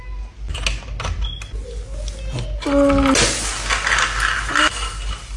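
Light clicks and knocks of small plastic toys being handled on a tile floor, followed by a rustling stretch of about a second and a half past the middle; a child says 'two' about two and a half seconds in.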